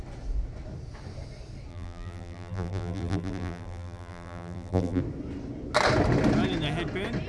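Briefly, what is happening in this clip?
Candlepin bowling alley with quiet background voices.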